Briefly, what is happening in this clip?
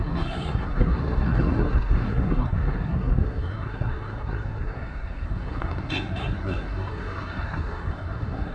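Steady low rumble of engine and road noise inside a moving car's cabin.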